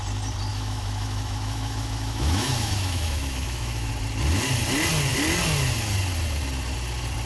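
Suzuki GS250FW motorcycle engine idling steadily, blipped on the throttle a few times between about two and five seconds in, each rev falling back to idle.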